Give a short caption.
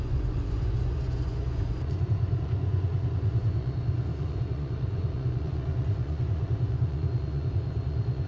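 Kenworth W900 semi truck's diesel engine heard from inside the cab, pulling the loaded truck slowly forward at low revs with a steady low rumble.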